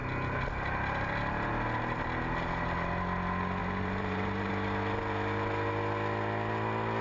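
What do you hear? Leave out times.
Suzuki SV650 V-twin engine heard from a camera mounted on the bike, with wind rush throughout. Revs climb steadily under acceleration for about half the clip, drop off quickly as the bike slows for a corner.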